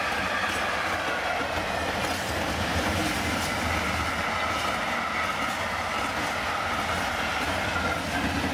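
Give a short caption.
Empty flat freight wagons rolling past, wheels clattering over the rail joints with a wavering squeal from the wheels.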